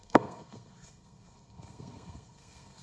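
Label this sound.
knock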